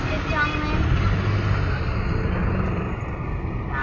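Low, steady engine rumble heard from inside a van's cabin while it idles in a traffic jam.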